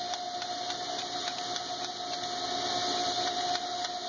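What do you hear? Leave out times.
Koyo KC 300 needle-bearing grinder running steadily: a constant whine over the hiss of grinding and coolant spray, with faint regular ticking.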